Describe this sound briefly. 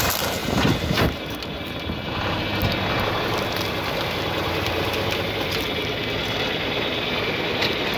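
John Deere 4240S tractor's six-cylinder diesel engine running steadily under load while pulling a mounted plough through the soil.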